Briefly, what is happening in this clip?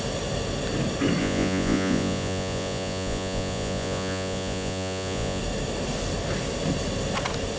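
Steady workshop hum made of several constant tones, with light knocks and rustles from hands handling a clear plastic sewing template and paper.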